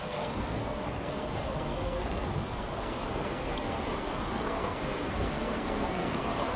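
Steady rain falling, with a sharp click near the start and another near the end.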